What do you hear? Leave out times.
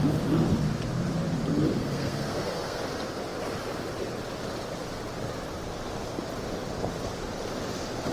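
Waves breaking and wind buffeting the microphone, under a steady low drone of boat engines.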